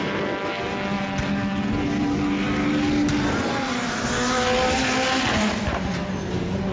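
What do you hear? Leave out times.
Race car engines revving hard and rising and falling through gear changes, several cars at once, with tyre squeal.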